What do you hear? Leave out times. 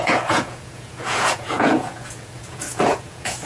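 Soft handling noises: a few short, irregular knocks and rustles as a paper manual is laid down and the foam liner of a plastic tool case is pressed and handled.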